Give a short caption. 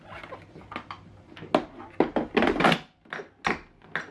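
Plastic clicks, knocks and rattles from the red dust container of a Hoover Whirlwind bagless cylinder vacuum as it is handled and fitted onto the body, with a few sharper knocks along the way. The vacuum's motor is not running.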